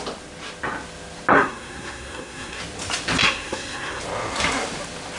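A handful of separate knocks and clatters of hard objects being handled, the loudest a sharp knock about a second in.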